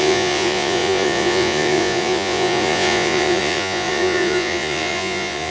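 Out-of-service electric train passing through a station without stopping: steady running noise of wheels on rails with a steady hum, fading in the last couple of seconds as the rear car goes by.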